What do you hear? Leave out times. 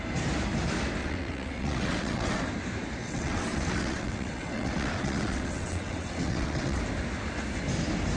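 Container flat wagons of a freight train rolling past at speed: a steady rumble and clatter of steel wheels on the rails.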